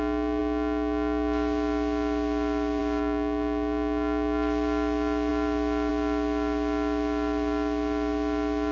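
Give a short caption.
GE two-level GTO-VVVF traction inverter and motor of an MBTA 1800-series car, picked up electrically with an inductor: a steady buzzing tone with many overtones, with a low hum beneath. The inverter is in synchronous 1-pulse mode with the train cruising at speed, so the pitch holds level.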